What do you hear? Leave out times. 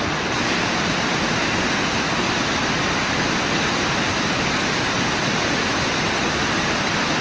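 Steady rush of flowing river water, an even hiss that does not change.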